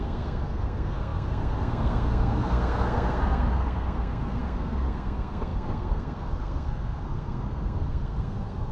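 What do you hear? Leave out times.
Street traffic: a motor vehicle passes close by.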